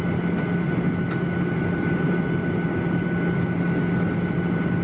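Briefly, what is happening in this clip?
Steady in-flight cabin noise of a Boeing 737-800 heard from a window seat over the wing: the rush of air and the drone of its CFM56-7B turbofan engines, with a constant low hum and a fainter high-pitched whine. The aircraft is descending, just after cabin preparation for landing.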